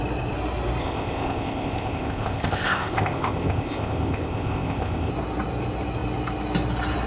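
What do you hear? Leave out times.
Light clinks and clatters of kitchen utensils and dishes over a steady low hum.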